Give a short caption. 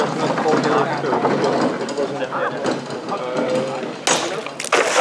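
Indistinct voices and chatter.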